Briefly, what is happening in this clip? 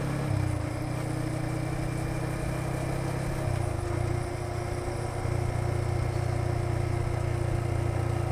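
Yamaha XSR 155's single-cylinder four-stroke engine running as the motorcycle is ridden along the road. The revs drop and pick up again a few times.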